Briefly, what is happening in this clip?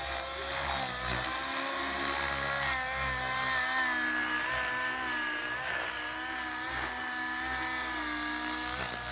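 SAB Goblin 700 nitro RC helicopter in flight: the glow engine and rotor hum as one steady pitched drone. The pitch dips and recovers a little as the helicopter is flown, while the Maxx governor holds the head speed.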